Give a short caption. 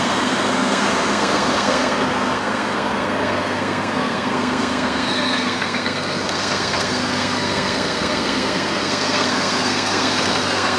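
Heavy construction machinery running steadily: a constant diesel engine hum under a dense mix of site noise.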